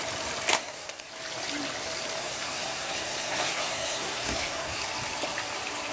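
Steady rush of water falling from a pool's wall spillway into the pool, with a single sharp click about half a second in.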